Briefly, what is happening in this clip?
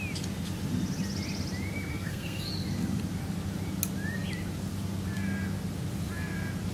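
Birds calling in short chirps and whistles.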